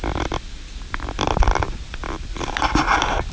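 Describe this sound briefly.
Irregular rustling, scraping and sharp clicks close to the microphone.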